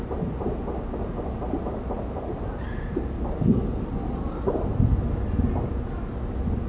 South Deering, Chicago, IL, USA - Guns of New Year 2014
Recording gun shots from neighbors to bring in the new year.